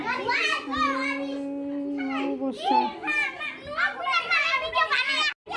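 Several children's voices talking and calling out over one another, with one voice drawn out on a steady pitch for a couple of seconds. The sound drops out abruptly for a moment near the end.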